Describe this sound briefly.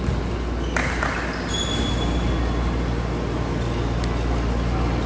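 A volleyball being struck in a rally.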